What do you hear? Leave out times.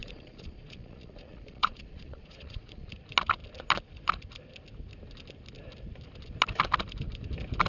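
Cyclocross bike ridden fast along a dirt forest singletrack.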